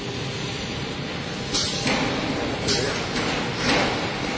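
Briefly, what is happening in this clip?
Air-powered grease gun pumping grease into a rubber track's tensioner, giving four short hisses of air over a steady background hum.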